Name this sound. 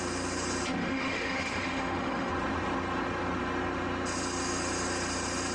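diesel engine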